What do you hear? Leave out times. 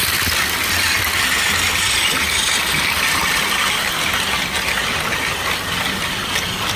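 Battery-powered plastic toy trains running on plastic track, their small geared motors whirring and wheels rattling over the track joints.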